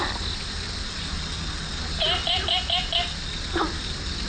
桃米溪, Puli Township - Frogs chirping
Frogs chirping
Binaural recordings
Sony PCM D100+ Soundman OKM II